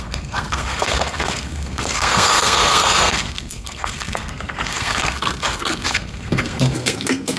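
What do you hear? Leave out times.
Plastic courier mailer bag crinkling and tearing as it is ripped open by hand, with dense crackling rustles.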